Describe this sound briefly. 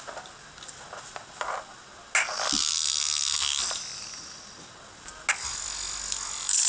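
A few clicks and a brief spin of a small 9-volt DC motor.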